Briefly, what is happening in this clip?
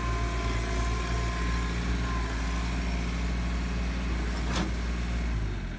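Mahindra 1526 compact tractor's three-cylinder diesel engine running steadily at raised throttle while the hydrostatic drive moves it in reverse.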